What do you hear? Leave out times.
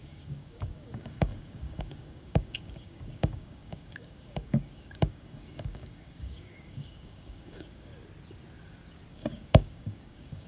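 Light taps and clicks of fingertips on a tablet's glass touchscreen, scattered irregularly.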